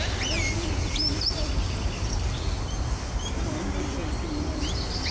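Steady low wind rumble on the microphone, with a few short, scattered bird chirps over it.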